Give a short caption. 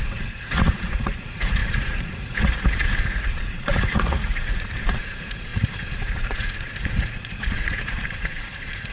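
Mountain bike riding fast down a dirt singletrack, heard from a camera mounted on the rider: a steady rumble of tyres and rattling bike parts over the rough trail.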